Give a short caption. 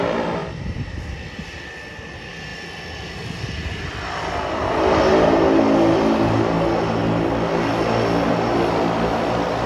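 Cessna 208B Grand Caravan's PT6A turboprop engine and propeller running as the plane taxis.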